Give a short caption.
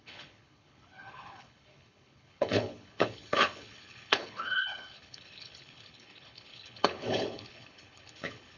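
Chopped garlic sizzling as it is sautéed in a metal wok of hot pork-chop drippings, with a metal spoon scraping and clinking against the wok as it is stirred.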